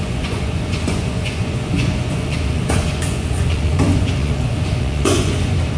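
Squeegee and scrubber working a plate-glass window: a string of short swipes and scrapes on the glass, the sharpest about five seconds in, over a steady low hum.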